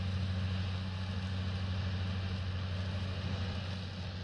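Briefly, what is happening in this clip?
Dewulf RA 3060 self-propelled potato harvester running steadily while lifting potatoes: a deep engine hum over the even noise of its lifting gear working through the soil, with a faint steady high whine.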